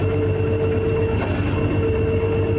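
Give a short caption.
A fishing vessel's engine running at sea, a loud steady drone with a low rumble and a constant hum.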